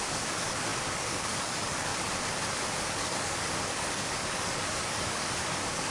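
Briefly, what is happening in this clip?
Running water: a stream's steady rush with a low rumble and scattered short high chirps.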